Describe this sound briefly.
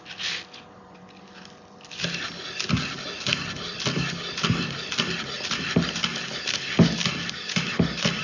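Cutlery and kitchenware clinking, knocking and scraping against dishes in an irregular run of small impacts.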